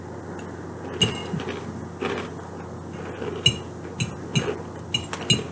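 A metal fork clinking and tapping against a dish about six times as the last bits of salad are picked up, each clink ringing briefly.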